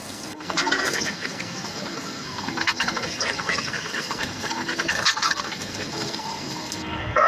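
Native chickens clucking and squawking in a bamboo coop while one is being caught, with a loud run of calls near the end.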